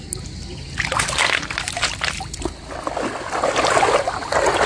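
Sloshing and splashing of shallow pond water as someone wades through it, starting about a second in after a quieter moment with a few faint drips.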